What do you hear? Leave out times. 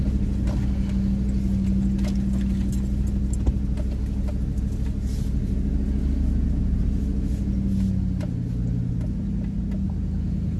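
Chevrolet Silverado pickup's engine running at low speed as it crawls along a dirt trail.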